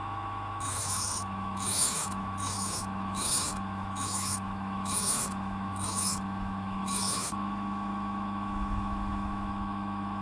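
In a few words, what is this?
knife grinder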